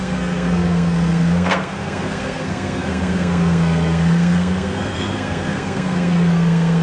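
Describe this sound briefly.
Diesel engine of a Bauer MC 64 crawler crane running hard, its pitch dipping several times as the winches take the load of the diaphragm-wall grab.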